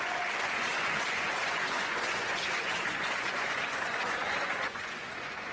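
Arena crowd applauding with dense clapping that thins out and dies down about four and a half seconds in.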